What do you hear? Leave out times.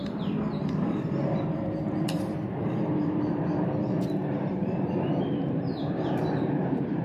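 Long low rumble of a large passing vehicle, its pitch drifting slowly down as it fades away. Faint bird chirps and a few metal spoon clinks against a glass bowl sound over it.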